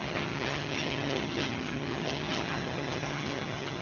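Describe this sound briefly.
Freight train of oil tank cars rolling past close by: a steady wheel-on-rail rumble with clickety-clack at the rail joints.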